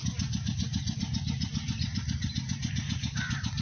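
Petter-type single-cylinder diesel engine of a tube-well water pump running steadily, with an even beat of about ten strokes a second. The sound cuts off abruptly just before the end.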